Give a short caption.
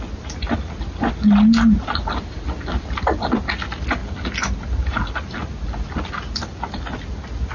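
Close-up chewing of jjajangmyeon and vegetables, with many small wet mouth clicks.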